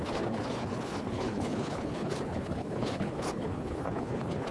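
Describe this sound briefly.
Strong wind blowing across the microphone: a loud, steady rush with gusty flutter throughout.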